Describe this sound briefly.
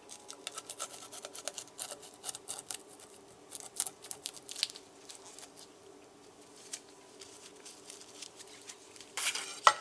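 A knife working small whole sea bream on a wooden cutting board: scattered light clicks, taps and scrapes of the blade and fish against the board.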